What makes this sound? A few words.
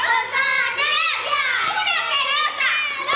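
children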